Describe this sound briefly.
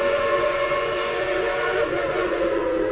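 Whistle of the Dollywood Express steam locomotive blowing one long, steady chord of several notes.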